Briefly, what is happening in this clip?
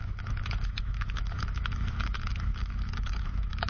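Harley-Davidson motorcycle's V-twin engine running steadily at cruising speed, heard from a camera mounted on the bike, with wind and rain crackling on the camera.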